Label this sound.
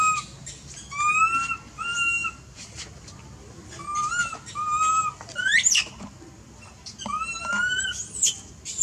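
animal calls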